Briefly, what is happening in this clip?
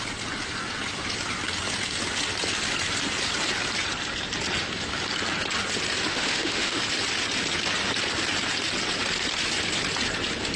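Flock of sheep on the move along a muddy farm track: a steady, dense rustle of many hooves, thick with fine ticks.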